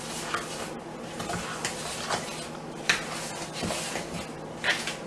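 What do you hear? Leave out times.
Spatula stirring a very thick cranberry batter in a mixing bowl, with irregular short scrapes and knocks against the bowl over a faint steady hum.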